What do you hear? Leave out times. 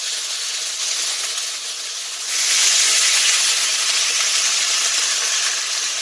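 Marinated chicken pieces sizzling in a wok of hot oil with sautéed onion and garlic.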